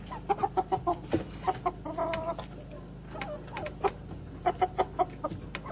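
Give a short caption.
Silkie chickens clucking.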